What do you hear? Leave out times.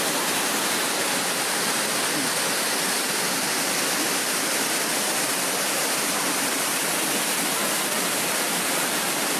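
Cedar Falls waterfall pouring into its plunge pool: a steady, even rush of falling water.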